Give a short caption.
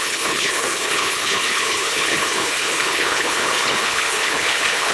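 Goat meat frying in hot oil in an aluminium pressure cooker, a steady sizzle.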